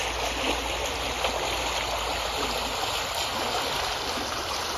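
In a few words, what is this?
stream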